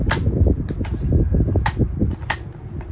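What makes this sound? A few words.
rifle bolt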